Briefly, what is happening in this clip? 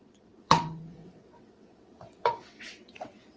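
Metal spoon stirring shell pasta in a thick cream sauce in a metal pot.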